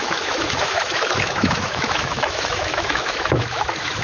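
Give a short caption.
Canoe paddling: water swishing and trickling off the paddle blade as it dips and lifts through calm water.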